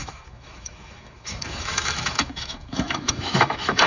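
Small clicks and light scraping as a metal hood-strut mounting bracket and its bolt are worked into place by hand, starting after a short pause, with one sharper click near the end.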